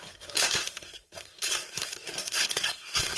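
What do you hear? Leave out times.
Cardboard trading-card blaster box being torn open by hand.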